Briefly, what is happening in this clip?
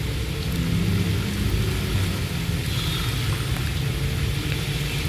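Steady hiss and patter of falling water from the plaza fountain's jets and the rain, with a low rumble underneath.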